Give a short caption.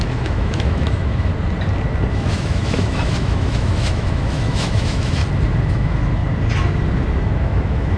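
Busy street ambience: a steady low traffic rumble under background chatter, with scattered clicks and knocks and a faint steady high tone.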